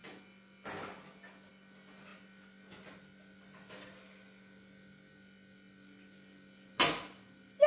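Light knocks and clatters of cake tins going into an oven over a steady electrical hum, then the oven door shut with one loud bang near the end.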